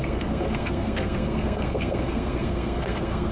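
A person chewing a mouthful of spicy instant noodles, with soft wet mouth sounds and a few faint clicks, over a low steady room hum.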